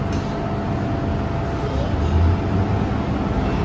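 MTR M-train electric multiple unit running through a tunnel, heard from inside the car: a steady rumble from the wheels and rails with a faint steady whine, and one short tick about a third of a second in.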